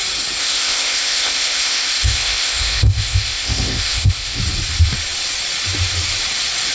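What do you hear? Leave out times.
High-pressure jet hissing loudly and steadily, with irregular low thumps underneath.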